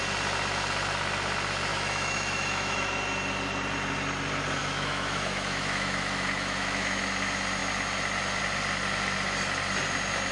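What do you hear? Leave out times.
2004 New Holland TC33DA tractor's Shibaura 1.5-litre three-cylinder diesel engine running steadily.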